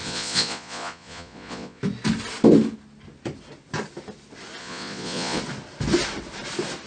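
TV box and packing being handled: scattered knocks and thumps, the loudest about two seconds in and another near the end, with rustling in between.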